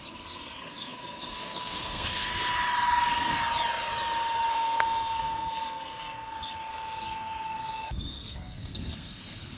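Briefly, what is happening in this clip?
Electric ducted fan of a 3D-printed JRM-01 RC jet whining at high throttle through take-off and flight.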